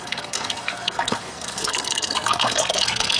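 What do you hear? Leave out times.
Fresh crab apple juice running from the bottom spout of a homemade cider press into a bucket.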